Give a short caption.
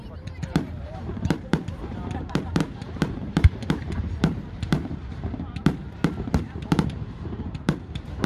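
Aerial fireworks shells launching and bursting in quick, irregular succession.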